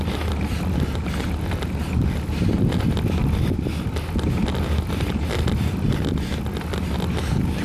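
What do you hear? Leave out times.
Wind rushing over the microphone of a camera on a moving road bike, mixed with tyre and road noise.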